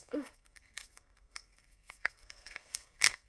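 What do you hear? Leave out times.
A small body-scrub sample sachet being torn open by hand: a run of sharp crinkles and rips of the packet.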